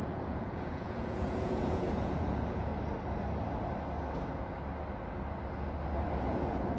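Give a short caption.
Steady low outdoor rumble of background noise.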